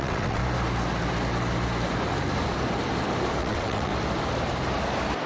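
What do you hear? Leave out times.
Steady rushing of a river running high in spring ice drift, carrying ice floes.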